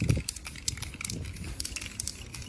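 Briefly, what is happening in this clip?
Aerosol spray-paint cans hissing in many short bursts over the canvas.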